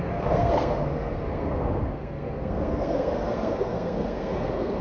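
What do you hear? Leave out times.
Underwater ambience from a documentary soundtrack: a steady low rushing of water.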